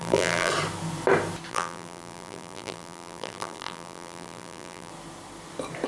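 A knife slicing through mozzarella on a wooden cutting board: a short scrape about half a second in, then two sharp knocks of the blade on the board. After that, only a few faint soft taps as tomato slices are laid on the pizza base.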